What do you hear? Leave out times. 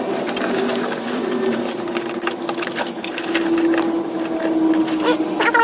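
Small clicks and rattles of wire harness and plastic connectors being handled inside a PTAC's control box.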